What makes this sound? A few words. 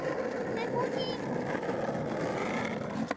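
skateboard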